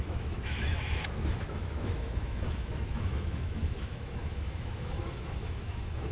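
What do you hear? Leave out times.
Norfolk Southern freight train's open-top hopper cars rolling past at close range: a steady, loud rumble of steel wheels on rail with clickety-clack over the rail joints.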